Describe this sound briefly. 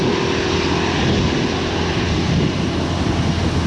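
Airbus A319-111's twin CFM56-5B turbofans at takeoff thrust as the jet lifts off and climbs away.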